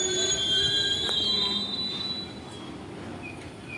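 ICF passenger coaches rolling slowly past as the train pulls into the platform, with high-pitched squealing from the wheels and a single sharp clank about a second in. The sound drops off after about two and a half seconds, leaving a fainter squeal as the last coach goes by.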